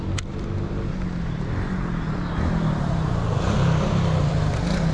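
A motor vehicle's engine running and passing by, its low hum wavering in pitch and its rush growing louder toward the middle. A single sharp click sounds shortly after the start.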